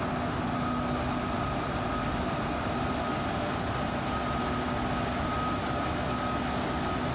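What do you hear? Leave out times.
Steady cabin noise of a bus cruising through a road tunnel: engine and tyre rumble, with a steady high whine running through it.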